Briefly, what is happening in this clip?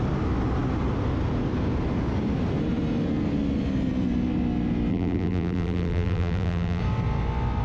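Sportbike engine at track speed, its note rising and falling several times as the rider works the throttle through corners, under heavy wind rush on the microphone.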